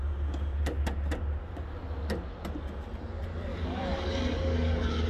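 Boots knocking on the snowy fold-out metal entry steps of a travel trailer, several separate clunks in the first three seconds, over a steady low rumble.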